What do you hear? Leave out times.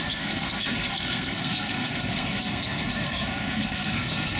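CFR LDH class 80 diesel-hydraulic locomotive approaching slowly, its diesel engine a steady hum with a low rumble that grows louder as it nears.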